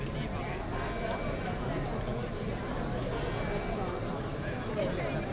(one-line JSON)
{"date": "2009-08-16 11:26:00", "description": "Hal, flea market.\nSur la brocante de Hal, beaucoup de monde, on y parle flamand, un peu français, le carillon puis les cloches de la majestueuse église Sint-Martinuskerk.", "latitude": "50.74", "longitude": "4.24", "timezone": "Europe/Brussels"}